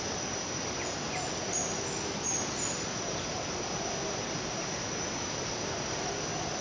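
Steady outdoor insect chorus with a continuous hiss, and a few short high chirps about one and a half seconds in.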